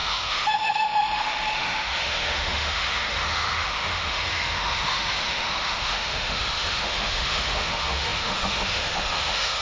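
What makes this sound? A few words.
steam locomotive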